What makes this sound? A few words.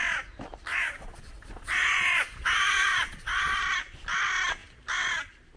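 crow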